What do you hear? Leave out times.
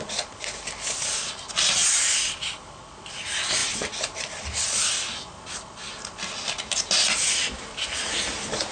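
Pages of a paperback photobook being turned one after another and smoothed flat by hand.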